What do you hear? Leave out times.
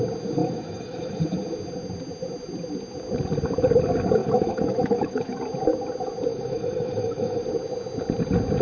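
Scuba diver breathing through a regulator, heard underwater.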